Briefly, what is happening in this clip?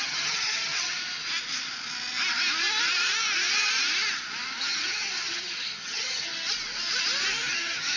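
Several nitro RC buggy engines screaming at high revs as they race, their high-pitched whines overlapping and rising and falling in pitch with throttle through the corners and jumps.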